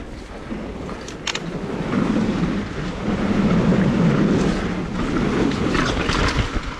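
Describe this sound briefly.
Mountain bike rolling fast down a loose gravel and dirt trail: tyres crunching over stones and the bike knocking and rattling over bumps, with wind rushing over the microphone.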